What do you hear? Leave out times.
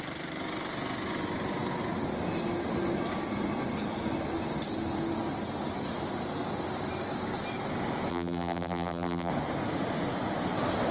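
Lisbon's yellow Remodelado heritage tram running on street rails: a steady rumble from the tramcar, with a high squeal from its steel wheels on the curving track.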